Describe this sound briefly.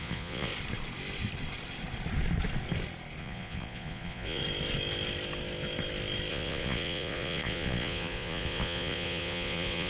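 Moped engine running while ridden, its steady note shifting in pitch a few times with speed, with wind rush on the microphone.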